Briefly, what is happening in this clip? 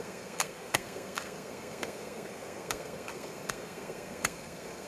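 A hand tool striking over and over.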